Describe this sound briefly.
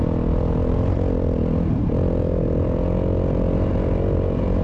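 Yamaha WR250F's 250 cc four-stroke single-cylinder engine running as the dirt bike is ridden along a trail.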